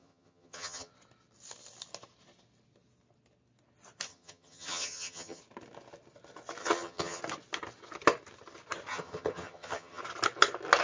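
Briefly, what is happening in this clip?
HeroClix booster pack being torn open by hand, its packaging tearing and crinkling.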